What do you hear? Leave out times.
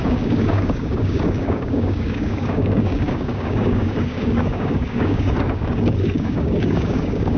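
Wind buffeting the microphone in a loud, steady rumble, with short splashes and slaps of water against a small sailboat's hull.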